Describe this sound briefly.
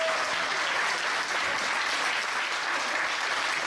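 Audience applauding steadily, a dense clapping that holds at one level throughout.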